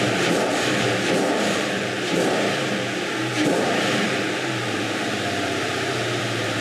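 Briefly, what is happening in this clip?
Ford Mustang GT's 4.6-litre V8 running with a defective coil-on-plug ignition coil on cylinder 4, the misfire that sets a P0304 cylinder-4 misfire code.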